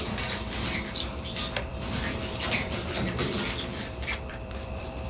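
A steady high hiss that fades out a little over three and a half seconds in, with a few faint clicks and rustles as tarot cards are touched on a cloth-covered table.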